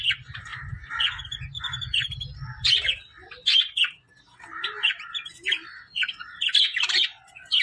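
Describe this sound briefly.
A flock of budgerigars chirping and chattering, many short calls overlapping with hardly a pause.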